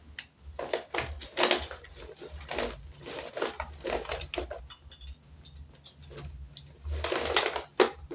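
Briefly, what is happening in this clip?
Handling noises: irregular rustles and clicks of a plastic drink cup and packaging being moved about close to the microphone, coming in several bursts.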